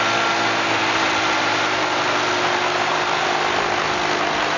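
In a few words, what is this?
vehicle engine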